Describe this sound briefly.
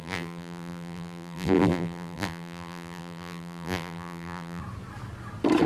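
Wet mud being scooped and packed around a plastic bottle sunk in a muddy trench: a few short, irregular squelching slaps and scrapes.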